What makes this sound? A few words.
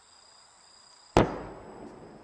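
firework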